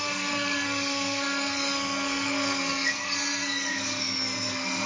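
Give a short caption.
Handheld rotary tool grinding burnt fiberglass out of a guitar amplifier's circuit board. Its motor whine wavers and sags in pitch as the bit bites.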